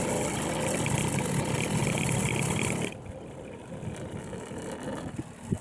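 Honda Dio AF27 scooter's 50 cc two-stroke single-cylinder engine idling, heard close to the exhaust tailpipe. About three seconds in it becomes clearly quieter.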